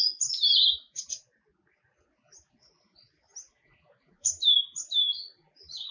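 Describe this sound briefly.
A small songbird singing high, quick chirps and down-slurred whistles in two bouts.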